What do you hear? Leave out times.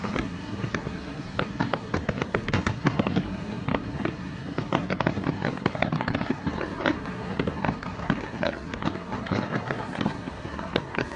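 Fireworks display: aerial shells bursting in a dense, continuous barrage of bangs and crackles.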